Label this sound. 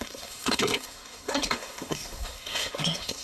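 stones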